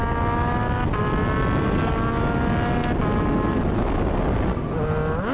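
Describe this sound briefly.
Yamaha MT-09's three-cylinder engine with a full aftermarket exhaust pulling through the gears under steady acceleration.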